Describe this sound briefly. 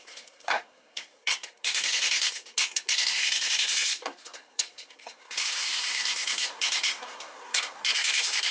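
Body hammer striking rapidly against a dolly on the steel front valance of a Triumph Spitfire, hammer-and-dolly work flattening its bent, beaten edges.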